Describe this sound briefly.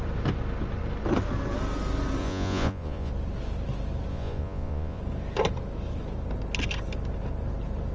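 Steady low hum inside a car's cabin with the engine idling, broken by a few small clicks and rustles of movement.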